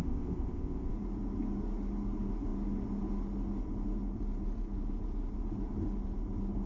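Steady low rumble of a car driving along: engine and tyre noise with a constant low hum.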